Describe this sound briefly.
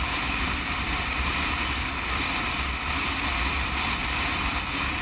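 Sport motorcycle cruising at a steady highway speed: constant wind rush over the microphone with low buffeting, mixed with engine and tyre noise.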